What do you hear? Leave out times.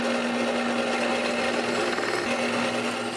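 Drill press running a twist bit into thick-walled steel square tube: a click.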